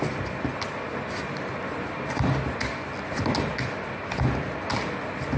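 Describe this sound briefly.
Hands kneading soft dough in a bowl: irregular thumps and knocks as the dough is pressed and turned against the bowl, over a steady background hiss.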